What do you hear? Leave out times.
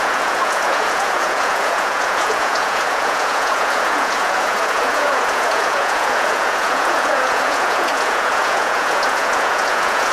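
Heavy rain falling steadily on pavement and foliage, a constant even hiss with scattered drip ticks.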